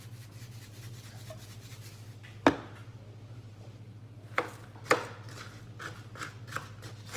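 A spatula knocking and scraping against a frying pan as mixed vegetables are stirred: one sharp knock about two and a half seconds in, then two louder clicks and a run of lighter clicks about three a second, over a low steady hum.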